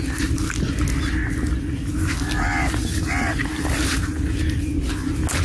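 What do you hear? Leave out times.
Crows cawing, a few separate arched caws, over a steady low hum.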